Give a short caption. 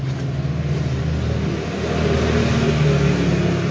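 A steady low motor hum runs throughout.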